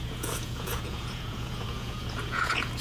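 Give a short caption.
Crisp fried chicken breading crunching as it is bitten and chewed close to the microphone, in short crackly bites.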